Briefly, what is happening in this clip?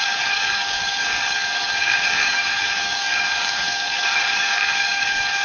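Homemade metal lathe running, its chuck spinning a steel shaft as the cutting tool turns it down: a steady whine over a hiss.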